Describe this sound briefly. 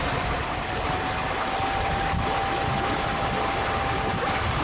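Sailboat moving under sail: a steady rush of water along the hull mixed with wind.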